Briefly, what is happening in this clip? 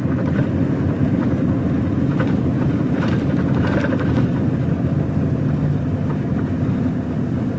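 A heavy truck's diesel engine runs steadily while driving, over road noise and a few light rattles.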